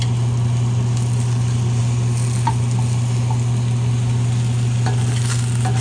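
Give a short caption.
Ancho chiles, tomato, onion and garlic sizzling as they toast in a nonstick skillet.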